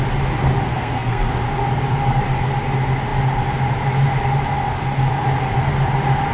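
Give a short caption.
Hyderabad Metro train running between stations on the elevated line, heard from inside the carriage: a steady rumble with a whine that slowly drifts up and down in pitch.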